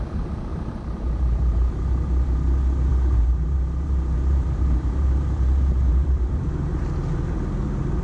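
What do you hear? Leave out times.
Volkswagen Amarok pickup driving.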